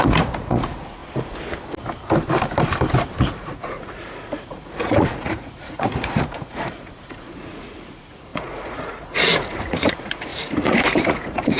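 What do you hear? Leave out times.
Scattered knocks, clunks and rustling of hands working on a pontoon boat's wooden, vinyl-covered center console and its wiring.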